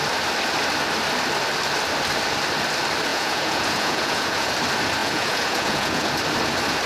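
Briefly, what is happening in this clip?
Steady, unbroken rushing noise of a night storm that does not let up, with a few faint clicks. The recorders call it a constant sound that doesn't stop and take it for continuous thunder.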